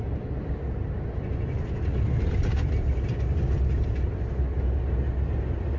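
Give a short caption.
Lorry driving along the road: a steady low engine and road drone.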